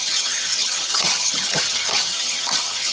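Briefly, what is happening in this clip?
Steady hiss of light rain on forest leaves, broken by irregular sharp ticks.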